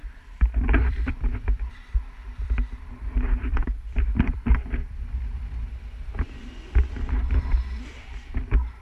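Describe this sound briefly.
Wind buffeting the microphone of a camera on a tandem paraglider in a steep banking turn.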